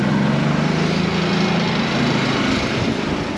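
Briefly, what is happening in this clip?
Golf cart driving along: its small motor running steadily under a constant rush of air and tyre noise.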